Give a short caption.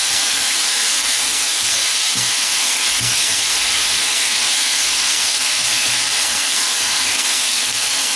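Steady hiss of food cooking in a pan, sizzling and steaming, with no break or change in level.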